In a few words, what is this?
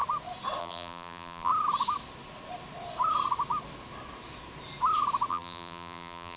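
dove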